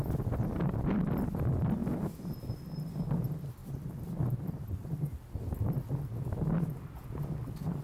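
Footsteps of a person walking on a concrete sidewalk, an even step about twice a second, over a low, uneven rumble.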